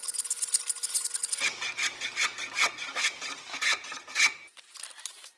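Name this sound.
rasp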